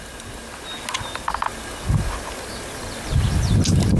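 A bird gives a few short, quick calls about one and a half seconds in, over a quiet outdoor background.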